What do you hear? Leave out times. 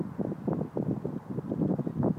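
Avro Vulcan's four Rolls-Royce Olympus jet engines rumbling in the distance, swelling and fading as the bomber passes.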